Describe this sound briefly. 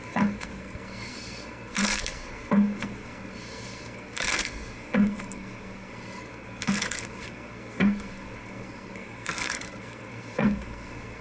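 Tarot cards being handled and laid down on the table one at a time.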